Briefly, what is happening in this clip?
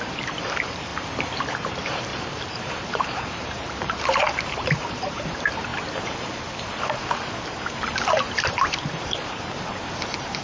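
Kayak paddle strokes in calm lake water: the blades dip and drip, making soft, irregular splashes.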